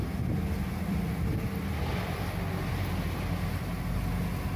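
Low, steady rumble of a large motor yacht's engines as it moves slowly through the water, with a faint steady hum in it.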